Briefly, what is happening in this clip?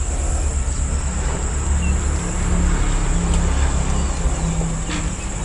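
Steady high-pitched insect chorus.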